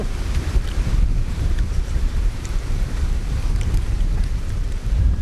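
Wind buffeting the microphone: a steady, gusty low rumble. A brief voiced hum is heard just after the start.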